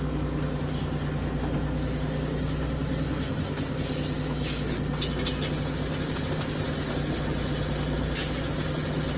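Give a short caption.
Inshore fishing boat's engine running steadily, a constant low drone with a steady hum. Hiss comes and goes over it.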